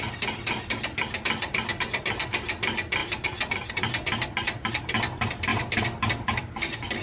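Wire whisk beating against the sides and bottom of a stainless steel pot in a fast, even run of clinks, several a second, stirring the blue cornmeal and juniper ash mixture into boiling water as it is poured in.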